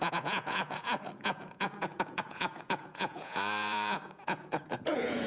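Loud cackling laughter: a fast run of short 'ha's, about six a second, then a drawn-out laughing cry and a falling whoop near the end.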